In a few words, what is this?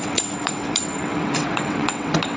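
hammering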